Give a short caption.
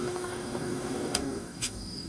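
South Bend 9A lathe running with an end mill in the chuck: a steady machine hum and whine that starts suddenly.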